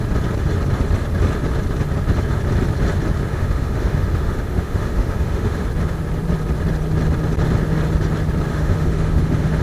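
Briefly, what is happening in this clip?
Steady road noise of a car driving at highway speed, heard from inside the cabin: a low, even rumble of tyres and engine.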